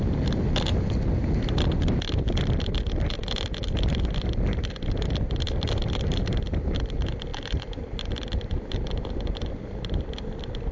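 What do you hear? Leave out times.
Wind blasting the microphone of a camera on a moving kite buggy, a loud low rumble, mixed with the knocking and rattling of the buggy's frame and wheels rolling over beach sand.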